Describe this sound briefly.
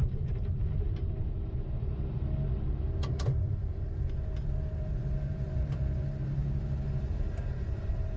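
Heavy diesel engine of logging equipment running steadily at an even speed.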